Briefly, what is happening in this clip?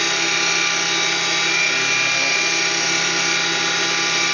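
CNC-converted Sieg mini mill running, its spindle motor making a steady whine while the lower motor tones shift several times as the axes move.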